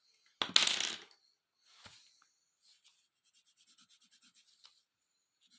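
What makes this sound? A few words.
colored pencil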